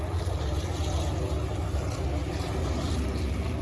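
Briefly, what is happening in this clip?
A pack of stock cars racing at full speed around a banked oval: a loud, steady drone of many engines.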